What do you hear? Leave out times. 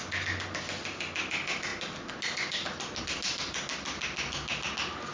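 Rapid percussion massage.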